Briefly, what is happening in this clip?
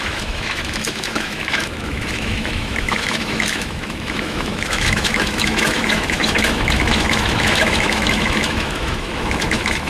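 Mountain bike being ridden along a dirt trail: steady tyre noise over loose dirt and gravel, with many small rattles and clicks from the bike over bumps and a low wind rumble on the microphone.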